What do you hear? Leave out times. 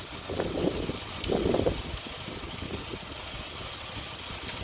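Wind buffeting a phone's microphone held out of a moving car's open window, a gusty rumble that swells and eases, over the car's road noise.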